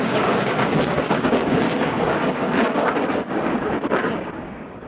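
Saab Gripen C's single Volvo RM12 turbofan, a loud jet roar with crackle as the fighter passes, fading away over the last second or so as its high end drops off.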